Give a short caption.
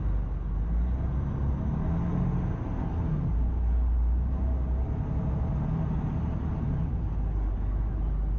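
Semi truck driving, heard from inside the cab: steady engine and road rumble.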